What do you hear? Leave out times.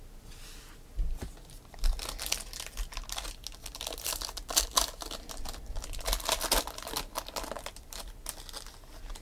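Hands opening a sealed box of trading cards: wrapping and cardboard crinkling and tearing, with sharp taps and knocks as the box and cards are handled on the table.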